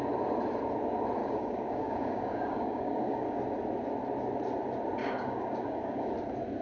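Tram running through a tunnel, heard from inside its rear driver's cab: a steady rumble of wheels on rails, with one brief sharp click about four and a half seconds in.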